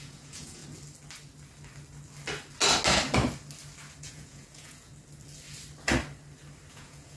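A crêpe pan knocking and clattering against the stovetop as the crêpe is handled and turned: a quick cluster of knocks about three seconds in and a single sharp knock about six seconds in, over a faint steady hum.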